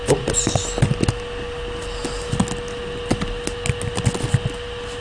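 Computer keyboard typing: irregular keystroke clicks, a quick run of them in the first second or so and then scattered ones, over a steady low hum.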